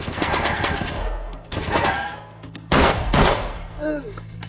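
Automatic gunfire: a rapid burst of many quick shots for about two seconds, then two heavy single shots about two and a half seconds in.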